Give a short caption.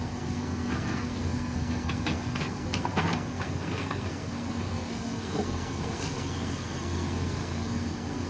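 Backhoe loader's diesel engine running steadily under load as the rear bucket digs.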